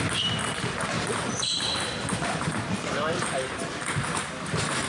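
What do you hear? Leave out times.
Table tennis rallies: the plastic ball clicking off bats and the table in quick, irregular exchanges, with indistinct voices in the background.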